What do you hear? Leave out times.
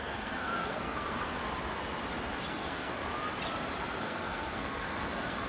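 A siren wailing.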